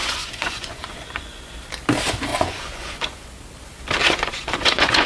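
Paper being handled over a cardboard box of foam packing peanuts: rustling and crinkling in short bouts, loudest near the end.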